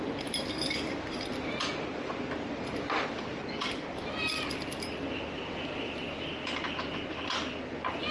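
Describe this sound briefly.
Metal Allen keys clinking as they are handled over a steel motorcycle luggage rack: about a dozen sharp clicks at uneven intervals.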